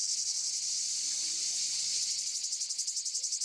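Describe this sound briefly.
Insect chorus: a loud, steady, high-pitched trill made of very fast pulses.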